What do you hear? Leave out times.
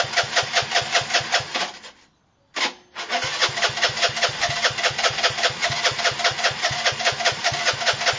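Electric starter cranking the Gilera DNA 125's single-cylinder four-stroke engine in five long bursts with short pauses between them; the engine turns over in a fast, even chug but never catches. The owner puts the failure to start down to a carburettor that almost definitely needs a good clean out.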